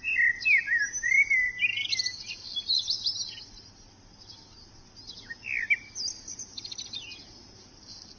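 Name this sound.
bird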